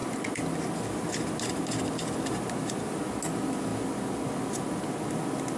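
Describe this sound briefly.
Small screwdriver turning screws into a GPS unit's plastic housing: a few sharp faint clicks and ticks.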